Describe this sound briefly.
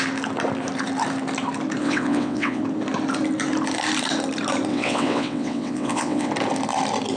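Crisp panipuri shells cracked open and bitten, with irregular crunching and chewing. A steady low hum runs underneath.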